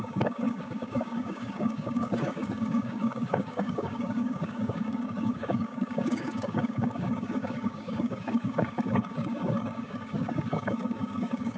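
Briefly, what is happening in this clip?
Wind buffeting the microphone while riding, a dense steady rush with fast flutter, over a steady engine hum.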